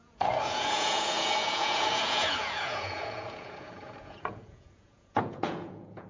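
Sliding compound miter saw switched on with a sudden whine and cutting through a wooden board, then winding down with falling pitch over about two seconds. A click and two sharp wooden knocks follow near the end as the board is handled.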